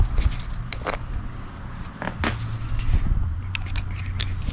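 A screwdriver working the Phillips screws out of the CDI pickup cover on a Honda XR200 engine: scattered small metallic clicks and ticks over a steady low hum.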